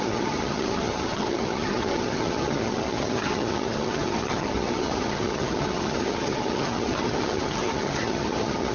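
Scattered light taps and rustles as a hand plays with a chihuahua on a beanbag, a sharp click every second or two, over a steady low hum.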